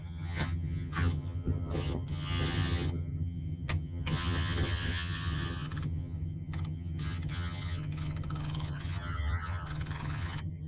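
Fishing reel being worked by hand: spans of rapid ratcheting clicks from its gears and clicker, with a few sharp single clicks between them, over a steady low rumble.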